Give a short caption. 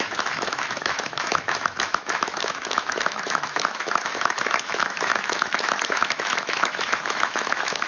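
An audience clapping in sustained applause, starting abruptly and continuing steadily throughout.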